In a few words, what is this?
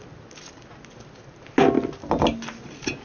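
pouring water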